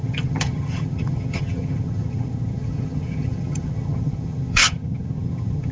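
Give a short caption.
Steady low background hum.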